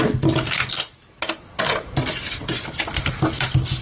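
Paper and cardstock strips handled and laid onto a card base on a desk: a run of light clicks and taps with paper rustle, broken by a brief pause about a second in.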